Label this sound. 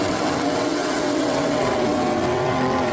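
car engine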